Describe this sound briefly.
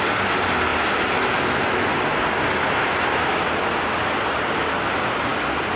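Steady city traffic noise, an even wash of road traffic.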